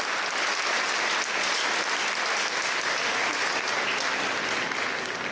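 Large crowd applauding, a dense patter of many hands clapping that begins to die down near the end.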